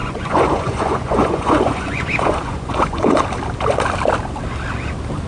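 A hooked pike thrashing and splashing at the water's surface during the fight, a run of irregular splashes with the loudest about three and a half seconds in.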